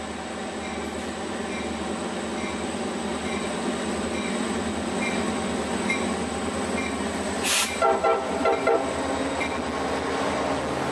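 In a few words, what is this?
freight train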